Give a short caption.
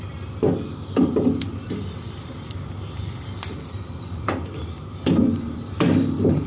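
Irregular knocks and taps, about ten of them.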